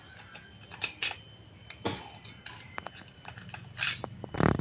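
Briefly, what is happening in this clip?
Yamaha Vixion clutch friction and steel plates being stacked onto the clutch by hand: a run of irregular sharp metallic clicks and clinks.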